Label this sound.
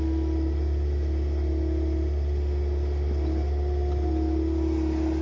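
track loader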